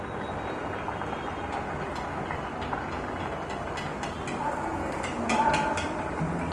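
Fuchka dough discs deep-frying in hot oil in an iron karahi: a steady sizzle and bubble of the oil, with light clicks and taps from a slotted metal spoon pressing the puris in the second half.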